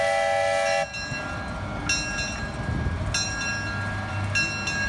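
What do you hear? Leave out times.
Ride train's horn blowing two long chord blasts.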